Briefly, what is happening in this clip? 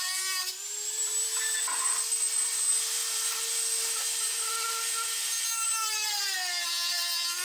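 Dremel rotary tool with a small cutting disc grinding into the hard plastic of a model bridge part. A high motor whine that sags in pitch each time the disc bites into the piece and climbs back as it frees up, several times over.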